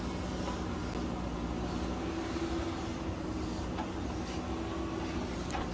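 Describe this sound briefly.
JCB backhoe loader's diesel engine running steadily as the machine works loose rock. There are a few sharp knocks of the bucket and stone.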